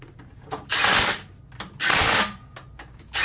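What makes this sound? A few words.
impact driver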